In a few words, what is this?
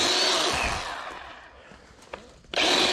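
power saw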